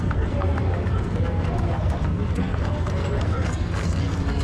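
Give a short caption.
Outdoor pony-ride ambience: indistinct people's voices over a steady low rumble, with scattered footsteps and soft hoof-falls as ponies walk the ring on dirt.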